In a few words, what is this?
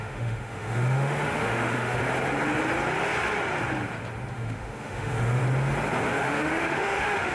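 car engine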